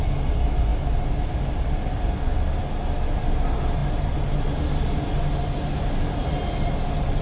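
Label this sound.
train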